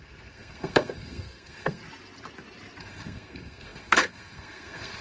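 Steady low wind-and-water background of a small fishing boat at sea, broken by three sharp knocks or clatters, about a second apart at first, with the loudest about four seconds in.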